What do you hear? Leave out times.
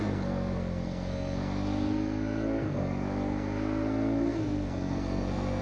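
Polaris four-wheeler's engine running under throttle through deep snow.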